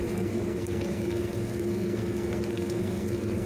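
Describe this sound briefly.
Breaded pork chops deep-frying in hot oil in a steel wok: a steady sizzle and bubble over a steady hum. A few light clicks from wooden chopsticks knocking against the pan and strainer.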